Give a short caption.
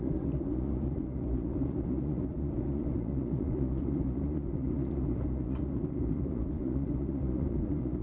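Jet airliner cabin noise in cruise: engine and airflow heard from a window seat as a steady, low drone.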